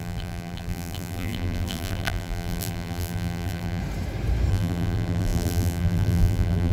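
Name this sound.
turn signal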